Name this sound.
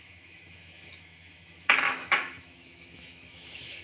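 cooking pot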